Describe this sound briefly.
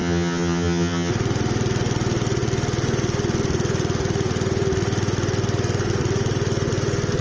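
1972 Gravely Commercial 10A walk-behind tractor's Kohler K241 10 hp single-cylinder engine running steadily under load while clearing snow.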